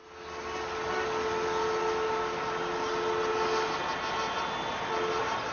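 Steady background noise with a single held horn-like tone over it. The tone breaks off about four seconds in and comes back shortly before the end.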